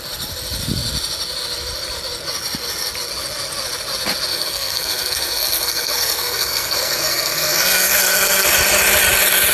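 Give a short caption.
Scale RC truck (RC4WD Trail Finder 2) driving through a muddy puddle.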